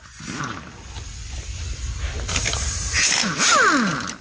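Impact wrench on the front strut and steering-knuckle bolts of a Honda Civic wagon: a few short trigger bursts between about two and a half and four seconds in, each trailing off in a falling whine as the tool spins down.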